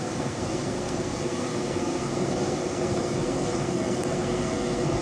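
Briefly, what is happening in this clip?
Three EMD GP15 two-stroke diesel-electric locomotives working at full throttle up a grade, a steady engine drone that grows steadily louder as the train approaches.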